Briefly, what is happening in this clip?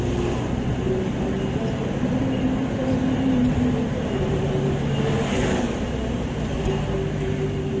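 A motor vehicle running on the road.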